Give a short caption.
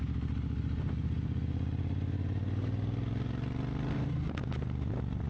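Triumph Bonneville Bobber 1200's parallel-twin engine and throaty exhaust running under way. The engine note climbs steadily.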